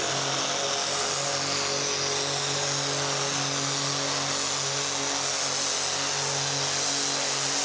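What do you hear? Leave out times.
Turbocharged diesel engine of a pulling garden tractor running hard at a steady pitch while it builds boost.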